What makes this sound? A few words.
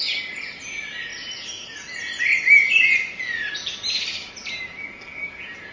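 songbird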